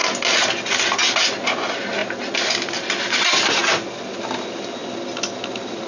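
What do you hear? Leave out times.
Styrofoam packaging rubbing and scraping as a die-cast model truck is worked out of its tray, in two louder stretches.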